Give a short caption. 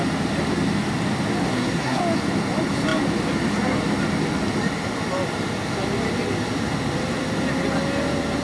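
Steady engine and road noise inside a moving vehicle's cabin: a continuous low drone over tyre rumble.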